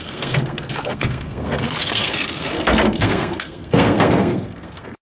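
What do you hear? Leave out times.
Kick scooter's wheels rolling on skatepark concrete, with several sharp clattering knocks as the scooter lands and strikes the ramps.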